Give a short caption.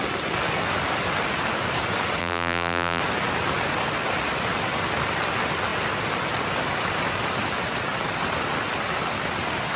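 Steady rush of flowing water, an even hiss without breaks.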